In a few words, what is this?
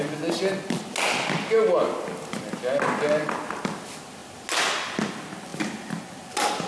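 badminton racket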